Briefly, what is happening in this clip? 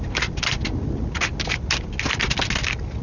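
A knife cutting a block of cream cheese into cubes, tapping on the cutting board many times in quick, uneven runs.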